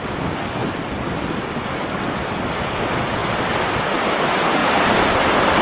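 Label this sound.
river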